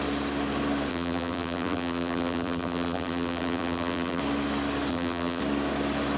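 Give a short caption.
AgustaWestland A109 twin-turbine helicopter running on the ground with its rotors turning, a loud, steady turbine and rotor drone that holds an even pitch throughout.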